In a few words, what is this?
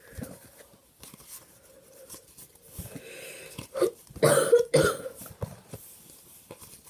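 cough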